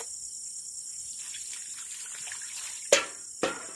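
Water poured from a mug trickling and dribbling over a raw chicken as it is rinsed by hand over a steel bowl. About three seconds in come two sharp knocks, half a second apart, the first the louder.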